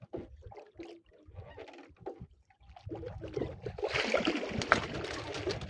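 Water splashing and trickling at the side of a wooden boat as a hooked fishing line is hauled in by hand. It starts about two and a half seconds in and lasts about three seconds. Before it there are only faint small knocks.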